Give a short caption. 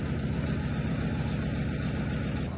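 A ferry's engine running steadily as a loud, constant low hum under a broad hiss.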